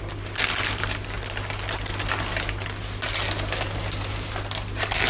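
Baking paper rustling and crinkling in several soft bursts as it is peeled off the underside of a freshly baked genoise sponge sheet, coming away easily.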